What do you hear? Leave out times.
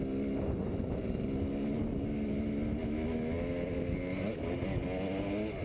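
Yamaha dirt bike engine revving up and down over and over as the rider works the throttle, its pitch rising and falling repeatedly.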